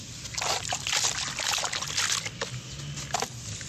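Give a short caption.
Wet sand-and-cement block being crumbled by hand into a basin of water.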